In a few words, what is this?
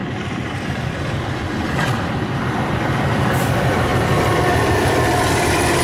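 freight train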